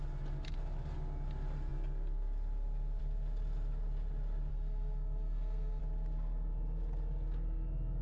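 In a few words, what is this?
forestry mulcher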